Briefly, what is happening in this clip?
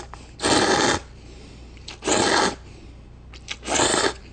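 Cold buckwheat noodles in broth (mul-naengmyeon) being slurped from a bowl: about eight loud slurps in quick succession.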